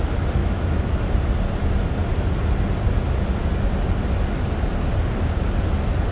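Steady flight-deck noise of a Boeing 747-400 in flight on approach: an even, low rumble of airflow and engines that holds constant throughout.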